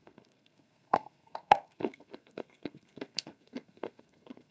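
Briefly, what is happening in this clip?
Close-miked chewing of a mouthful of white chalk paste.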